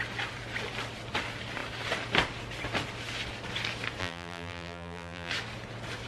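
Fabric drawstring bags being handled and unfolded: scattered brief rustles and a few soft clicks over a low steady hum.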